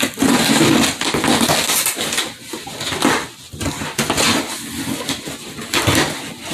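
Cardboard box being opened with scissors and its packing handled: irregular rustling, scraping and crinkling, with sharp clicks and scrapes every second or so.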